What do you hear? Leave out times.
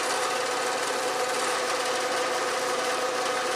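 Bridgeport milling machine spindle running steadily with an even hum, while a center drill in its chuck is fed into a metal bar to spot a hole.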